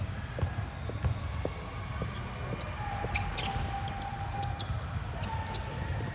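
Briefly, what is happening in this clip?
Basketball bouncing on a hard indoor court.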